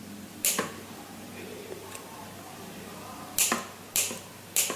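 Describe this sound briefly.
Kitchen scissors snipping a rope of soft sesame dough into small pieces: seven sharp snips at an uneven pace, three in quick succession.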